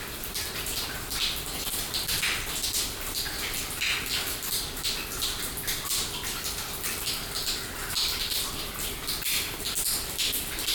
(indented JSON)
{
  "title": "stolzembourg, old copper mine, water dripping",
  "date": "2011-08-09 22:57:00",
  "description": "Inside a side drift of the mine tunnel. Water running from a higher level, which was former the way up to the shaft tower.\nStolzemburg, alte Kupfermine, tropfendes Wasser\nIn einem Seitengang des Minentunnels. Wasser rinnt von einem höherem Bereich, der einst den Weg hinauf zum Schachtturm bildete.\nStolzembourg, ancienne mine de cuivre, eau qui goutte\nA l’intérieur d’une galerie latérale du tunnel de la mine. De l’eau coule depuis le haut dans ce qui était le chemin vers le puits.\nProject - Klangraum Our - topographic field recordings, sound objects and social ambiences",
  "latitude": "49.97",
  "longitude": "6.16",
  "altitude": "285",
  "timezone": "Europe/Luxembourg"
}